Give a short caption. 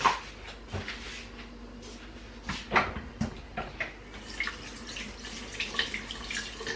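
Water running from a kitchen tap into a sink as a steady faint hiss.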